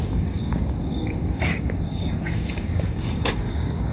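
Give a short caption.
Chorus of crickets trilling in one steady, unbroken high tone, over a low rumble, with a few faint clicks.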